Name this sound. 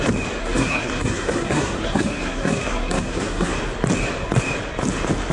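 camera handling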